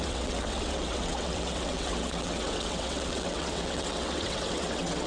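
Water running in a small channel: a steady flow with no distinct splashes or changes.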